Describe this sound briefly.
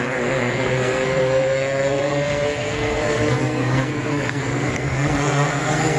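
Several winged micro sprint cars racing on a dirt oval, their small high-revving engines screaming at full throttle. The engine pitch rises and falls again and again as the cars come off the turns, down the straights and past the stands, lap after lap.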